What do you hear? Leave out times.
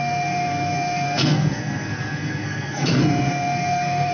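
Tormach PCNC 1100 mill's axis stepper motors driving the slides through a lathe turning program at about 40 inches per minute, cutting air with no tool fitted. A steady whine during the moves.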